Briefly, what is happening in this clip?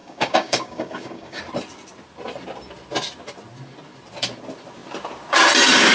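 Light clicks and taps of plastic and metal parts being handled as a small solar charge controller is taken apart.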